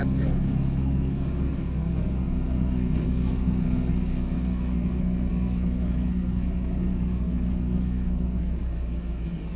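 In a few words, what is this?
car engine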